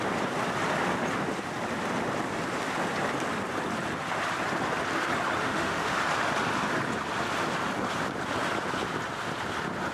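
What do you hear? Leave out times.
Wind buffeting the microphone over the rush of sea water along the hull of a sailing yacht under way, a steady noise that swells now and then.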